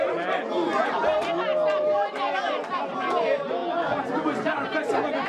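Crowd chatter: many voices talking over one another, with a few sharp short sounds among them.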